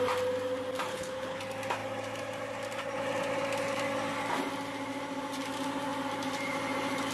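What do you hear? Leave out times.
Tractor running at high speed and driving a spinning rotary disc implement: a steady machine whine with a crackling rattle and a few sharp knocks.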